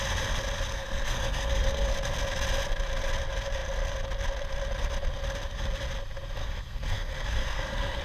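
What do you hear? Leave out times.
Motorcycle cruising at steady speed: an even engine drone with a constant hum, under wind rushing over the microphone.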